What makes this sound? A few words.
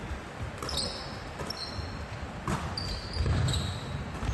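basketball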